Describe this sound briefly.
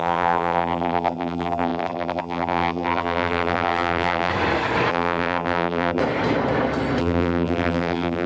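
Jet engines of a formation of F-16 fighters flying aerobatics with smoke on: a loud, steady roar that holds without a break.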